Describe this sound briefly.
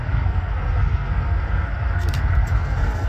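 EMD SD70M diesel locomotive leading a train of empty covered hoppers, a steady low rumble that grows slightly louder as it approaches, with a few short high clicks.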